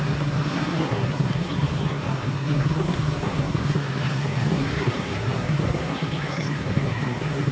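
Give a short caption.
A vehicle engine running at a steady low hum, with road and traffic noise, while moving slowly through city traffic.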